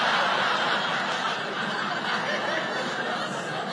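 A theatre audience laughing together after a punchline: a crowd roar of laughter, loudest at first and slowly dying down.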